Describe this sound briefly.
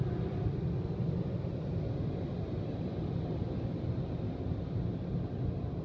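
Steady deep rushing noise of a tunnel car wash's drying section, with cloth strips and rotating chamois working over the car, heard from inside the car.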